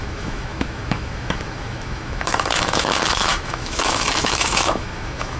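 A deck of tarot cards being shuffled: a few light taps, then two bursts of rapid card flutter about a second long each, the first the louder.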